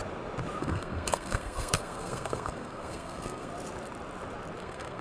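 Crackling and snapping of plastic wrapping and a cardboard card box being opened by hand and its foil-wrapped pack pulled out, with several sharp crackles in the first half.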